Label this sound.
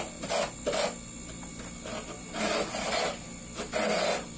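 coconut grating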